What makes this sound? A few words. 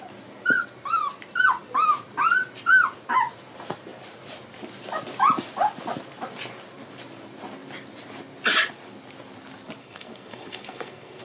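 puppy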